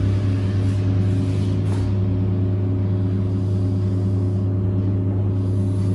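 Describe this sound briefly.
A steady low hum throughout, with a few faint strokes of chalk on a blackboard.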